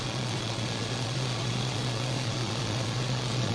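Steady low machine hum with an even hiss of factory-hall background noise; the hum cuts off about three and a half seconds in.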